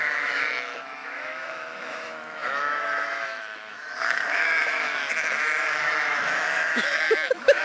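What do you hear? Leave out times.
A flock of sheep bleating, many calls overlapping one another without a break.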